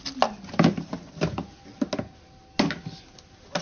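A clear plastic zip bag of small sprayer spare parts crinkling and clicking as it is handled, in a string of short, sharp crackles and taps.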